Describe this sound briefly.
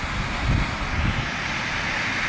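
Waterfall rushing in a steady, even roar with no rhythm.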